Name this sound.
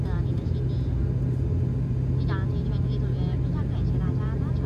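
turboprop engine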